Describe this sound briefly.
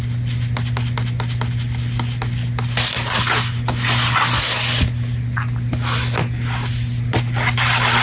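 Fingers scratching and tapping lightly on a paper book.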